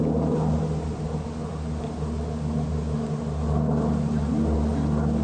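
A steady low mechanical hum of several level tones.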